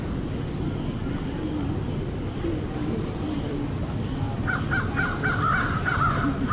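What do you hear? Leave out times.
A bird calling in three bursts of rapid, harsh repeated notes.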